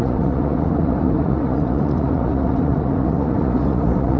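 Steady cabin noise of a jet airliner in flight: a continuous low rush of engines and airflow with a low hum, heard from inside the passenger cabin.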